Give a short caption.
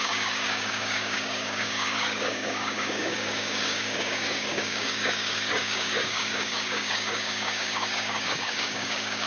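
Pressure-washer jet rinsing snow foam off a van's bodywork: a steady spraying hiss of water on metal, with a steady low hum underneath.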